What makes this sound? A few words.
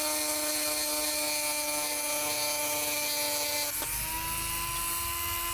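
rotary tool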